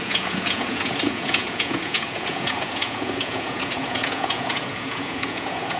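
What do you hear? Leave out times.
Model railway locomotive, an OO-gauge LNER C1 Atlantic pulling a coach, running along the track. It makes a steady running noise, with frequent sharp clicks as the wheels pass over rail joints and pointwork.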